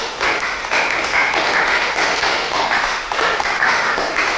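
A small audience clapping in a concert hall. The applause starts abruptly and keeps up throughout, with single claps standing out from the overall sound.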